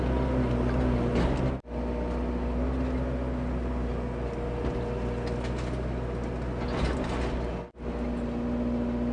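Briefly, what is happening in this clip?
An engine running at a steady speed.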